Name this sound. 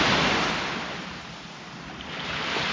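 ocean waves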